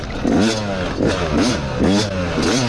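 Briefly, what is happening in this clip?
Yamaha dirt bike engine running close under the rider.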